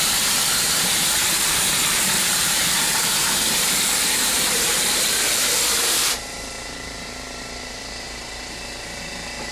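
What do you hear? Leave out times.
Air compressor running steadily.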